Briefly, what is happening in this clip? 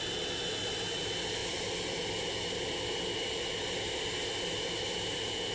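Boeing 777-200ER's two turbofan engines running steadily during a ground engine run-up: a loud, even jet roar with a high whine held on one pitch.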